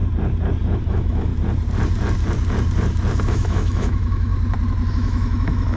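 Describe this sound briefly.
A side-by-side UTV's engine idling steadily, with the small electric diaphragm pump of the bed-mounted sprayer running.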